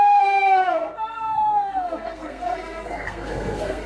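A man's voice through a stage microphone holding a long, drawn-out sung note for about a second, then a second, shorter one that falls away into quieter, broken vocal sounds.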